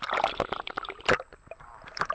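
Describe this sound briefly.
Flowing river water rushing steadily.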